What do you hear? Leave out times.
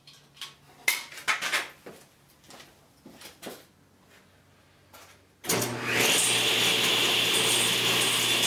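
A few knocks and clicks of handling.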